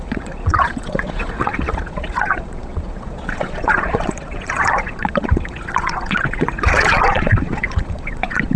With normal ears it is rather difficult to hear the river Vltava at Braník as traffic noise from the autobahn on the opposite bank continuously drowns out most smaller sounds including water ripples, rowing boats and kayaks. However at some spots mini waves breaking on stones at the river's edge are audible. This track was recorded simultaneously above (normal mics) and below water level (a hydrophone). At the start ripples and traffic noise are heard, which slowly crossfades into the gloopy, slopy underwater world, where the traffic is no longer audible.